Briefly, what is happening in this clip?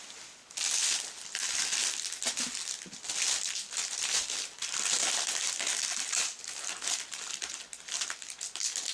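Bubble wrap and clear plastic packaging crinkling and crackling in irregular handfuls as it is pulled off and crushed from a boxed set of books.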